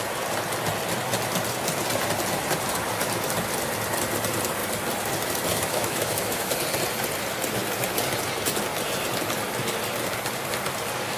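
HO scale model train running along its track: a steady rolling noise peppered with many small clicks.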